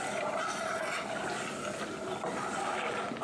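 Metal spoon stirring and scraping against the bottom of a stainless steel pot of simmering ghee, in uneven strokes that are louder about half a second in and near the end, over a light sizzle of the bubbling butter. The stirring keeps the separating milk solids from burning on the pot bottom.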